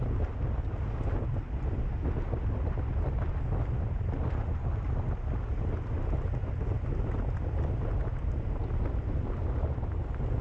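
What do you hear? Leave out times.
Wind buffeting the microphone of a camera on a road bike racing at speed: a loud, steady rumble with a rough rushing hiss over it.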